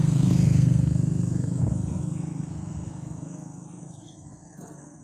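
A motor vehicle's engine running close by and then fading as it moves away, loudest about a second in.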